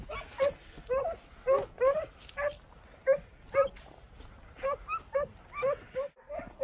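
Italian scent hounds (segugi) barking and yelping in a steady string of short, high yelps, about two a second, with a brief break near the end.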